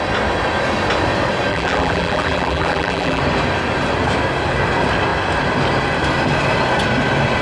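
Union Pacific train rolling past at walking pace, with sharp clicks from the wheels about once a second over a steady rumble and a faint high ringing.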